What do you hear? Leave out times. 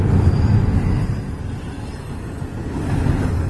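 Double-stack intermodal well cars rolling past.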